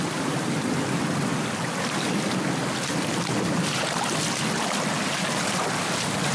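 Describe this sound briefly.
Floodwater running across a yard in heavy rain: a steady rushing wash of water.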